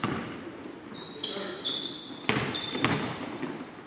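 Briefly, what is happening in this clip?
Basketball being dribbled and bounced on a hardwood gym floor, with sneakers squeaking and players shouting indistinctly, all ringing in the gym's echo.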